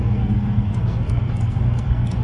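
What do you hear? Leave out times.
Steady low background hum under scattered light clicks and ticks from hands handling fly-tying materials and tools at a vise.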